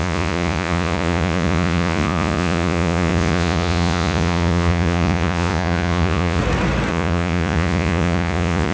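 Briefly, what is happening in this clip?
Steady background rumble of a large exhibition hall.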